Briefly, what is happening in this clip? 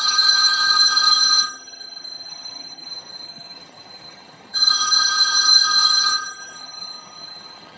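Mobile phone ringing.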